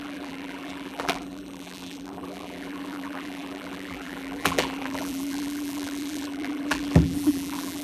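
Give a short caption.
Canister vacuum cleaner running steadily, its motor a constant hum with a rushing of air. Several sharp knocks and bumps break in along the way.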